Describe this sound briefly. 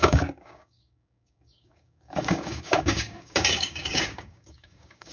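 Rummaging through a pile of metal odds and ends and a cardboard box: metal parts clattering and clinking as they are shifted. There are two spells of it.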